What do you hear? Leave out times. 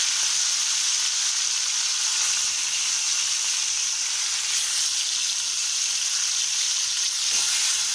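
Rohu fish pieces sizzling loudly as they fry in hot oil in a wok.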